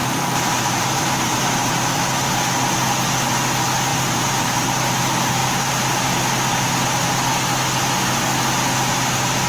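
Paddy-husking rice mill running steadily, a loud even mechanical drone with a low hum, while hulled rice streams from its outlet chute into a bucket.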